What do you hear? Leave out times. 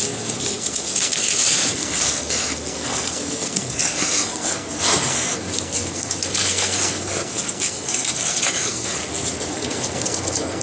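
Dry, gritty handmade cement chunks crushed and crumbled between bare hands, crumbs and dust pouring onto a powdery pile.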